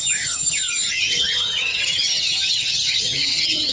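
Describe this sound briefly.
A dense chorus of many caged oriental magpie-robins singing at once, with overlapping trills, chatter and whistles.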